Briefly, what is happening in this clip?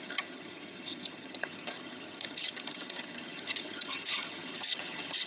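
Metal tool clinks.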